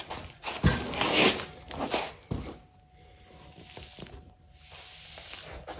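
Scraping and a few sharp knocks of metal parts being handled as a motorcycle's rear brake caliper bracket is slid out, then a faint hiss in the second half.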